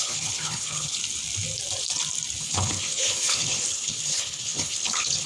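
Dough cakes deep-frying in hot oil: a steady sizzle with scattered crackles and pops.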